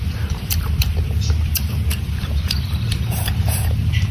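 Close-up chewing of raw honeycomb, with scattered sharp mouth clicks every half second to a second over a steady low hum.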